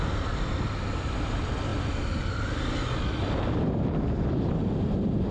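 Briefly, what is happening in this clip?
Honda XR250 Tornado's single-cylinder engine running on the road, buried in heavy wind rush on the microphone, its pitch climbing a little a couple of times.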